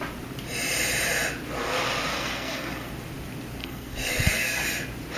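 Darth Vader-style heavy, hissing breathing: two slow breath cycles, each a short bright hiss followed by a longer, duller one.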